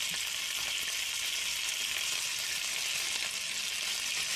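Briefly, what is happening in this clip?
Raw pork pieces sizzling in hot oil with garlic and onion in a stainless steel pan as the meat starts to brown, stirred with a wooden spoon, with an occasional knock of the spoon against the pan.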